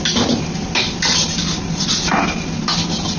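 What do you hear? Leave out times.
Egg fried rice being stir-fried in a steel wok over a gas flame: a metal ladle clanks and scrapes against the wok in quick, irregular strokes while the rice sizzles. A steady low hum runs underneath.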